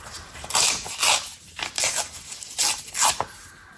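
Paper being torn by hand in several short rips, peeling back the top page of a small folded paper booklet to leave a ragged, torn edge. The rips die away near the end.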